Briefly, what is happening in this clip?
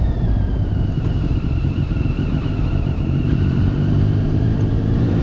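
Sport motorcycle engine heard from the rider's seat, accelerating several times with its pitch climbing through the revs and dropping back at each gear change or roll-off, over steady wind noise.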